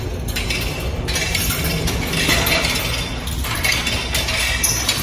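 A pu dao (long-handled Chinese broadsword) being spun, its metal blade and fittings rattling and clinking in quick, irregular clicks.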